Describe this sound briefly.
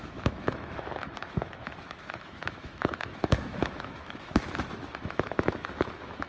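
Many fireworks going off at once.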